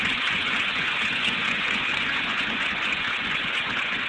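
Audience applauding steadily on an old, thin-sounding 1960 recording.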